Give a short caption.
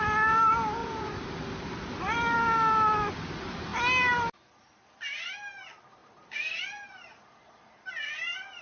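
Domestic cats meowing repeatedly: about ten meows over a steady background hiss.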